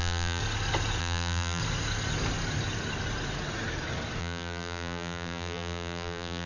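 Suzuki Multicab's F6A three-cylinder engine idling steadily, running again after a dirty, corroded fuse was replaced; the hum grows fainter about three seconds in.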